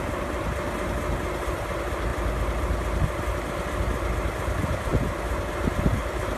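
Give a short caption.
JR Freight DE10 diesel locomotive pulling in slowly and braking to a stop.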